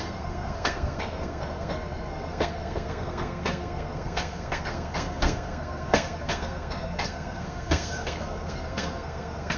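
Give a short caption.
Passenger train running on the ghat line, heard from the coach: a steady rumble with irregular clicks of the wheels over rail joints and a thin steady wheel squeal.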